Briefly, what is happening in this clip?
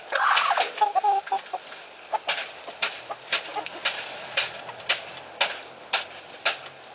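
A flock of chickens clucking and squawking as they feed.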